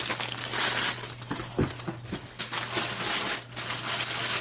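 Tissue paper rustling and crinkling in quick, irregular crackles as it is handled and unwrapped, with a light knock a little under two seconds in.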